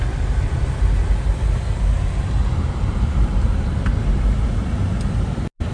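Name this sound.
car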